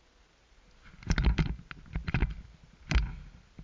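Close rustling and knocking of paragliding gear being handled, in three bursts about a second apart, with a low rumble under each.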